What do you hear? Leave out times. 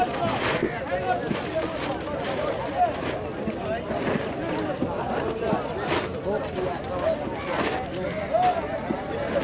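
Chatter of several people talking at once, no single voice standing out, with a few sharp clicks mixed in.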